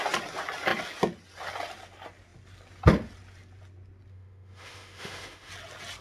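Thin plastic shopping bag crinkling and rustling as it is pulled open by hand, with one sharp snap about two and a half seconds in. A faint low hum runs underneath.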